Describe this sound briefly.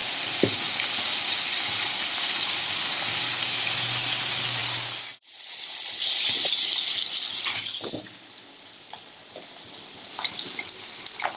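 Prawns coated in salt and turmeric sizzling in smoking-hot oil in a wok.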